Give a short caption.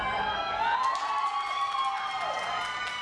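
Several voices shouting long, drawn-out cheers over one another, celebrating a goal just scored.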